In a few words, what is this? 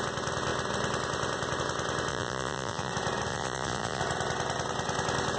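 generator engine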